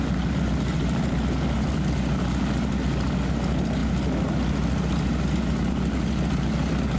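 Radial engine and propeller of a taxiing T-6 Texan-type warbird trainer running at low power: a steady, loud, low rumble.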